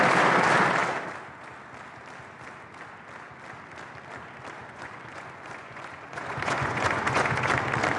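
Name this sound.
applause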